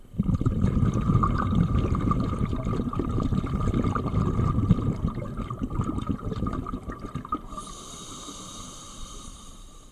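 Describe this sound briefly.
Scuba diver breathing through a regulator underwater.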